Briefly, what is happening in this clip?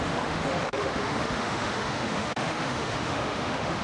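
Loud, steady street traffic noise from cars, scooters and motorbikes on the road below.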